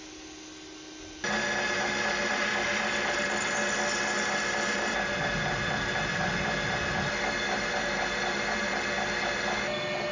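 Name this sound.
lathe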